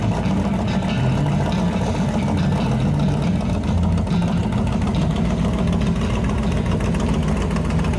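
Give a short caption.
Rat-rod pickup's engine running loudly as it rolls slowly past.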